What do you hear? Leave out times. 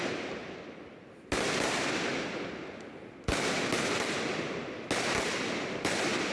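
Pyro King 'Buck Fever' 25-shot 200-gram consumer fireworks cake firing shot after shot.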